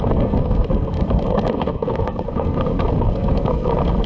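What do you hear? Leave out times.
Wind buffeting an action camera's microphone while riding along a road, a steady, muffled rush with road and vehicle rumble underneath.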